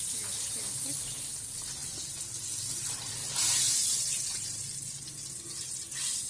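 Battered green chillies deep-frying in hot oil in an aluminium wok: a steady hiss and sizzle that flares up sharply about three and a half seconds in, as a wire skimmer stirs and turns them, then dies down.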